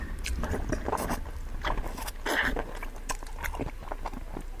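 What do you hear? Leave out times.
Close-miked mouth sounds of a man biting and chewing a handful of rice and soft-cooked pig's trotter: irregular clicks.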